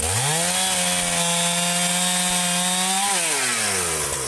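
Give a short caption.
Husqvarna 395 two-stroke chainsaw revving up to full throttle and falling back to idle.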